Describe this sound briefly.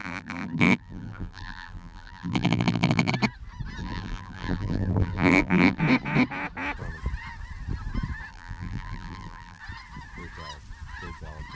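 Waterfowl calling from a large flock: about seven loud bursts of reedy calls close by, over the constant background chatter of many birds.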